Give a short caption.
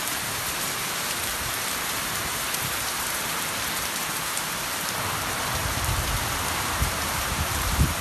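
Heavy rain falling steadily on garden foliage and lawn: an even hiss with scattered taps of drops.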